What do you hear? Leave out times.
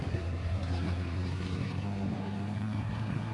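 Ford F-350 diesel mud truck's engine running, first at a moderate level.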